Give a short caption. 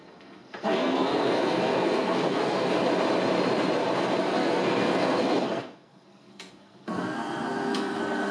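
DeLonghi Magnifica ESAM 3000.B coffee machine's built-in burr grinder grinding beans.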